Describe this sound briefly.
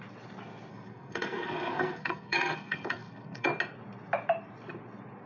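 Plastic-gloved hands handling a raw marinated whole chicken in a ceramic bowl.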